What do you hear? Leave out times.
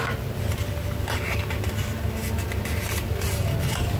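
Colored paper being handled and cut with scissors: scattered snips, rustles and light taps.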